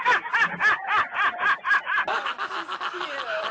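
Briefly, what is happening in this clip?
Hearty human laughter: a fast run of ha-ha bursts.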